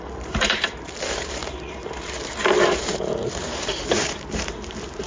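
Adhesive tape being pulled and peeled off to free a spare key taped inside a plastic top case, with rustling and two sharper rasps, about half a second in and near the middle.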